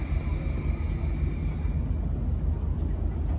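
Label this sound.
steam locomotive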